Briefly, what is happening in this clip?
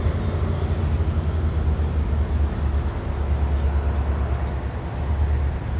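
CP SD40-type diesel locomotives running.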